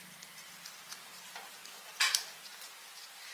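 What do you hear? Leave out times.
Scattered light clicks and taps from gloved hands setting stones into a damp clay substrate.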